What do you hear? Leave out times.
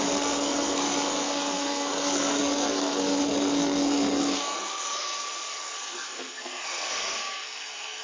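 Matsuviva electric cooling fan running at full speed: a steady motor hum under a loud rush of air, powerful like a small exhaust fan.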